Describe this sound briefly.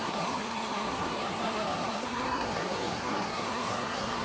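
Steady engine and propeller drone of a small high-wing light aircraft in flight, heard inside the cabin.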